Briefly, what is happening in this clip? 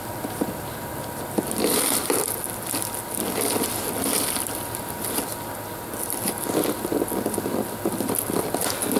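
Flat-bladed screwdriver prying up the crimped metal tabs on a Yamaha YL1's steel seat pan: faint, scattered scraping and clicking of metal on metal, with rustling and crinkling from the old seat cover as it loosens.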